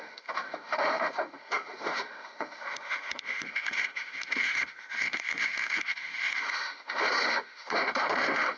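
Footsteps crunching and scraping over loose broken rock, with the camera rubbing and knocking as it is carried; two heavier bursts of crunching come about a second in and again near the end.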